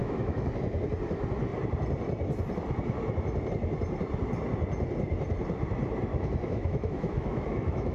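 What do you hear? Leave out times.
Indian Railways WAP-7 electric locomotive and a long rake of passenger coaches passing close by. The wheels run steadily and loudly over the rails.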